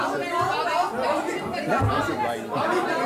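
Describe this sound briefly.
Several people talking at once away from the microphones, a low chatter of voices in a large room.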